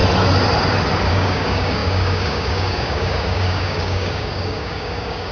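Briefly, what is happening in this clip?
Two coupled SNCF X 73500 diesel railcars moving off through a station, the diesel engines running with a steady low drone over wheel and rail noise that slowly fades as the train draws away.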